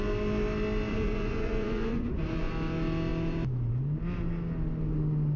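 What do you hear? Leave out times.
Car engine under hard acceleration on a track.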